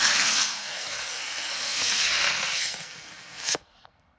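A model rocket's solid-fuel motor firing at liftoff: a loud, rushing hiss that starts abruptly, holds for about three seconds and dies away as the motor burns out. A short sharp pop follows, then the sound cuts off.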